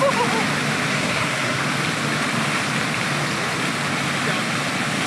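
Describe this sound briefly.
Steady rushing outdoor background noise.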